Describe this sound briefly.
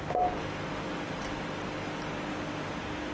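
Steady background hiss with a faint hum.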